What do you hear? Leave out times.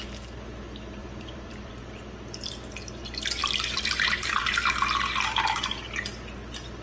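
Dashi stock being poured from a saucepan into a ceramic pot, trickling and splashing.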